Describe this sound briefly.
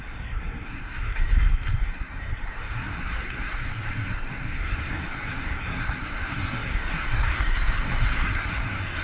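Wind rushing over a helmet camera at speed, with a downhill mountain bike's tyres and frame rattling and jolting on a dry, rough dirt track.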